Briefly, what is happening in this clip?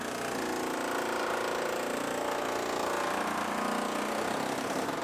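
Pneumatic panel cutter (an air-driven 'can opener') chattering rapidly as it cuts through the sheet metal of a car's rear quarter panel.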